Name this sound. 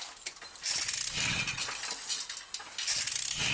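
moped engine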